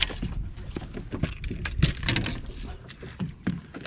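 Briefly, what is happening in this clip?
Scattered clicks and knocks of a baitcasting rod and reel being handled aboard a bass boat, over a steady low rumble.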